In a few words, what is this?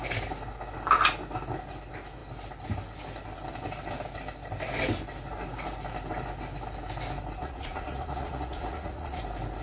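simmering pot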